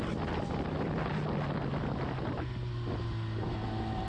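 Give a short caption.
Suzuki GSX-R1000's inline-four engine heard from onboard under heavy wind noise.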